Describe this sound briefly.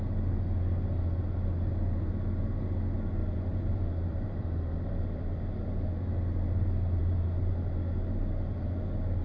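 John Deere 7800 tractor's six-cylinder turbo diesel engine running steadily with a deep drone, heard from inside the cab.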